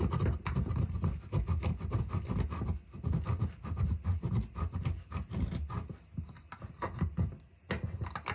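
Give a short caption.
A block of hard Grana Padano cheese grated by hand on a stainless-steel grater set in a wooden holder: quick back-and-forth rasping strokes with low thuds of the wooden base on the counter.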